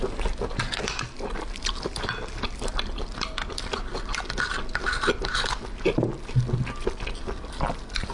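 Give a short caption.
Close-miked chewing of steamed abalone: wet mouth sounds with many short clicks and smacks.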